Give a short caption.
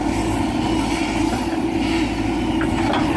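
Caterpillar 416F2 backhoe loader's diesel engine running steadily under load while the backhoe digs.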